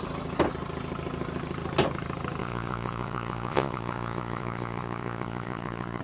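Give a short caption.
An engine running steadily at idle.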